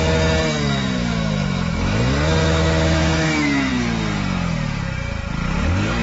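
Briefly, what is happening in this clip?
Hero Splendor Plus Xtec motorcycle's 97cc single-cylinder four-stroke engine being revved through its exhaust: four throttle blips, dropping back toward idle between them. The first is brief.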